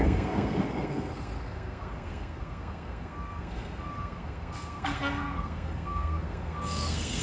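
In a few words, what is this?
train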